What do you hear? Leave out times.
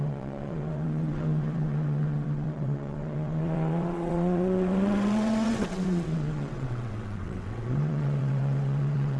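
Mazdaspeed 3's turbocharged 2.3-litre four-cylinder heard from inside the cabin while driving.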